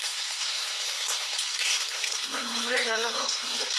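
Papri, flat rounds of dough, deep-frying in hot oil in a wok with a steady sizzle. A metal spatula scrapes and knocks against the pan a few times, loudest near the end.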